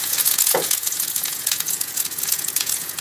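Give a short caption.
Beaten eggs for a cheese omelette frying in a nonstick pan with a steady sizzle, broken by occasional sharp knocks and scrapes in the pan.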